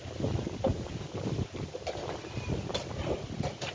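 Wind buffeting the microphone in uneven low gusts, with a few sharp clicks of wooden chess pieces being set down and a chess clock being pressed during a blitz game.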